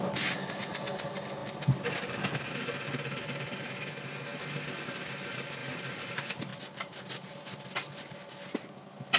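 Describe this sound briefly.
A brass wire brush scrubbing rust off a small steel ball bearing.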